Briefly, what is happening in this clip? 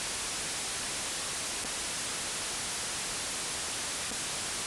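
Loud, steady white-noise hiss that never changes, with no other sound in it.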